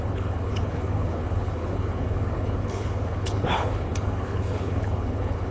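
A man tasting a very spicy sauce, over a steady low hum, with faint clicks of chewing and chopsticks. About three and a half seconds in he lets out a short strained whimper as the heat hits.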